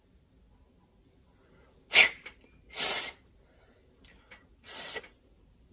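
Three short puffs of blown air hissing over the air relay valve's parts to clear them: the first sharp and loudest, the second longer, the third softer.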